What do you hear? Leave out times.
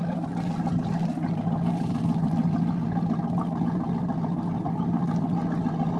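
Ford 351 Windsor V8 of a 1986 Correct Craft Ski Nautique running steadily at idle on its trailer, fed cooling water from a garden hose.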